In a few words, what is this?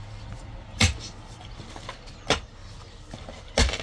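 digging tool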